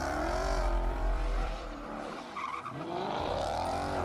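Muscle car doing donuts: the engine revs up and down while the rear tyres squeal and skid.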